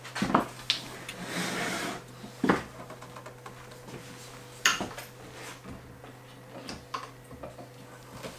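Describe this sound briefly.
Scattered knocks and clicks from hands handling an e-mountain-bike frame clamped in a workstand as its power cable is worked out.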